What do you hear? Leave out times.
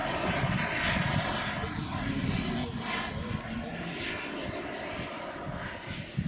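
Turbine engine of a giant-scale radio-controlled Tornado jet running at flying power during a display flypast.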